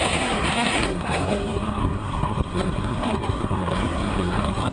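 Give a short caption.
Steady loud rush of wind on the microphone of a camera mounted on a moving road bike.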